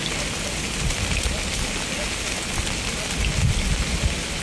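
Steady rain falling, an even hiss with scattered single drops ticking, and a few soft low rumbles near the end.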